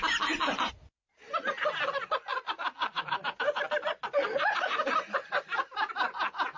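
A person laughing in rapid, repeated bursts, breaking off briefly about a second in and then laughing on for several seconds. A burst of low rumbling noise comes near the end.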